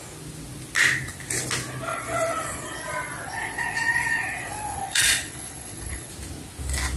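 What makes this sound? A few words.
airsoft pistol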